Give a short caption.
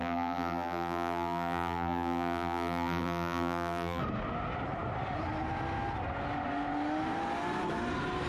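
Drift cars at full throttle, engines revving up and dropping again and again while their tyres squeal and skid sideways through slides.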